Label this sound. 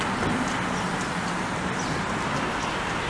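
road traffic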